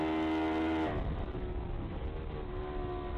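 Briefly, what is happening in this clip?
Honda CB350-based engine of a vintage Drixton 350 road-racing motorcycle, heard on board at racing speed and high revs.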